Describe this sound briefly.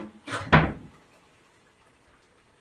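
A few short household knocks and bumps in a small room.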